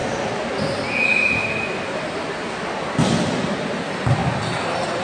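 Volleyball being hit by hand in a large, echoing gym: a loud smack about three seconds in and a second sharp hit about a second later, over players' voices.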